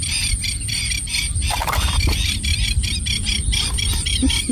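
Many small birds chirping rapidly in a steady chorus, over a low wind rumble, with a brief knock and squeak about two seconds in.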